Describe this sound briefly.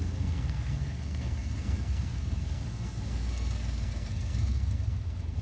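Classic Chevrolet C10 pickup truck engines idling with a fast, even low pulse.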